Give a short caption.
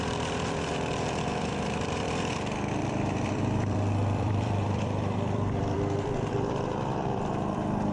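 Lawn mower engine running loudly and steadily, its pitch shifting a couple of times as the load or throttle changes.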